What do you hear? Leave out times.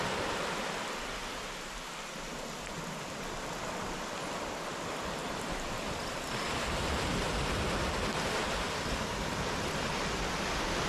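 Ocean surf washing onto a sandy beach.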